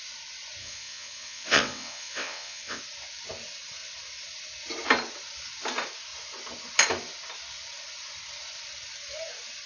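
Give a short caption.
Dishes being washed by hand in a kitchen sink.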